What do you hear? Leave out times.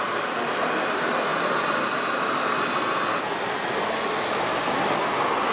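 Steady whine and hum of the small electric motors of radio-controlled model construction machines, including the model crawler crane.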